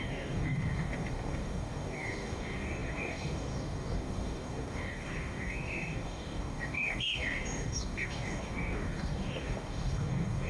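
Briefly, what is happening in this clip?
Small birds chirping and calling outdoors, a steady run of short high chirps and whistles, with a few louder calls, over a steady low background rumble.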